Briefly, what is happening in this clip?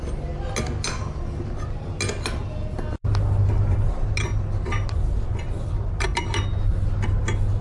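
Steel ring spanner clinking against the nut and frame of a blind bearing puller as it is turned in short strokes, drawing the needle bearing out of a scooter clutch pulley. Irregular sharp metallic clicks, some in quick pairs, over a steady low hum.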